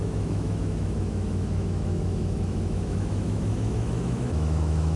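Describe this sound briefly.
Airboat engine and air propeller running steadily.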